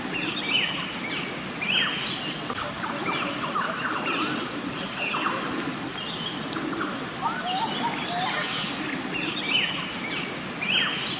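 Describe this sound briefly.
Birds chirping and calling in a busy, continuous chorus of short high notes.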